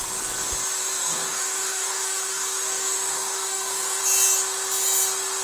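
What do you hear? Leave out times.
Table-mounted router running steadily.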